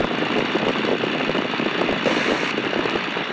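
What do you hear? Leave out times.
Wind rush and engine noise in the open cockpit of a de Havilland DH.82A Tiger Moth in flight, its Gipsy Major four-cylinder inverted inline engine running steadily in cruise.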